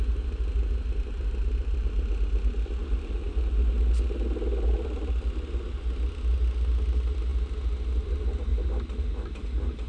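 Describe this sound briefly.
Original Prusa i3 MK3S 3D printer printing: its X- and Y-axis stepper motors whir as they move the print head and bed, with a strong low rumble that fluctuates continually.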